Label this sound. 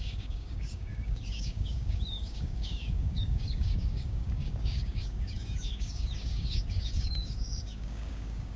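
bird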